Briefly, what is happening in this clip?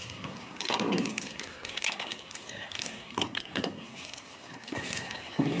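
Steel clamps being set and tightened on a sheet-metal patch on a wheelbarrow body.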